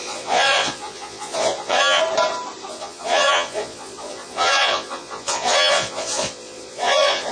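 Chickens clucking, a short call about every second, over a steady faint hum.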